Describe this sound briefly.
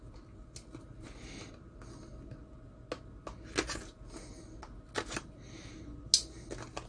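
Small paperboard knife boxes being handled and opened, a run of scattered light clicks and soft rustles.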